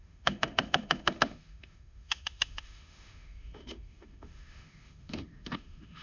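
A serving utensil knocking against a camping pot while dishing up rice: a quick run of about eight taps, a shorter run of about five, then a few single knocks.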